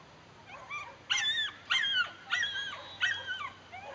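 Dog barking excitedly: a couple of faint yips, then four loud, high barks about two-thirds of a second apart.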